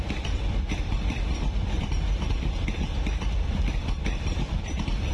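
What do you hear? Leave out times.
Passenger train coaches rolling past on the adjacent track: a steady, loud rumble with wheel clatter over the rails.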